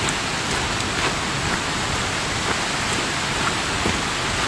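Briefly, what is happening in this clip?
Steady rushing of a mountain stream running over rocks in the gorge below.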